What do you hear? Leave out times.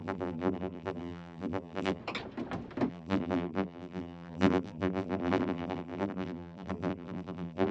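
Water slapping against a small boat's hull.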